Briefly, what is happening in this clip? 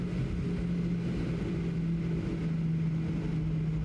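Steady cabin noise of a Boeing 737-800 taxiing on its CFM56-7B jet engines.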